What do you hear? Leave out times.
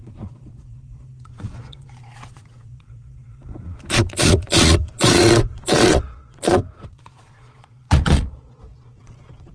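Metal parts and tools being handled while electrical conduit and wiring are fastened: scattered clinks, rattles and scrapes.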